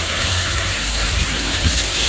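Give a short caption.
Heavy rain pouring down on a wet street and pavement: a dense, steady hiss.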